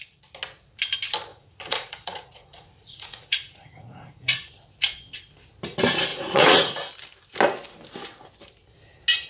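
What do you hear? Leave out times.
Steel garage door opener rail pieces clinking and scraping against each other as they are picked up and handled: a run of irregular metal clinks.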